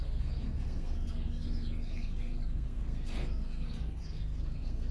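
Small birds chirping rapidly in short, quickly falling high notes over a steady low rumble, with one brief louder sound a little past three seconds in.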